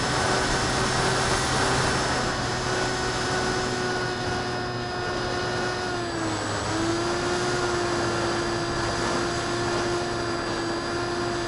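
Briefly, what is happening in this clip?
ParkZone Icon A5 RC plane's electric motor and propeller whining steadily in flight, close up from the onboard camera, with rushing airflow noise.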